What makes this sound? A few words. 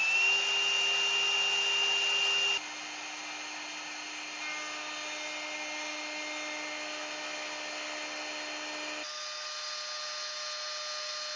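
router spindle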